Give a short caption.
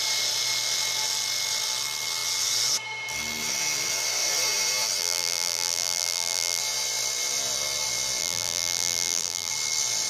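Laser engraving machine running as its beam ablates a metal pistol slide.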